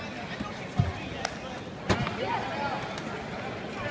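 A basketball coming off the rim and bouncing on a hardwood court: a low thud about a second in and a louder one about two seconds in, with a sharper knock between them, over background voices in a large, echoing arena.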